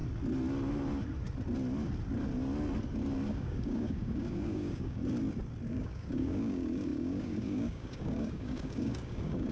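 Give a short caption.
Off-road dirt bike engine running hard under constantly changing throttle.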